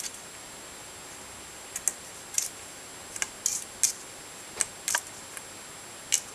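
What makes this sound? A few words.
cat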